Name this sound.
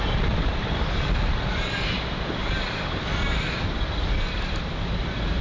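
railcar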